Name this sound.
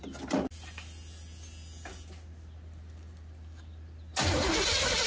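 engine cranking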